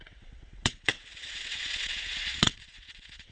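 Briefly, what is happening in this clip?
Consumer aerial fireworks going off.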